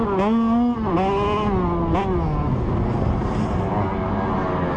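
85cc two-stroke motocross bike engine revving under throttle on a dirt track. The pitch rises and falls with the throttle, drops about a second in and again just after two seconds, then runs rougher and less even to the end.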